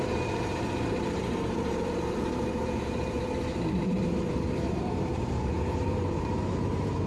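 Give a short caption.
Toyama Chiho Railway 14760-series electric train moving slowly along the platform, a steady electrical hum with wheel and running noise.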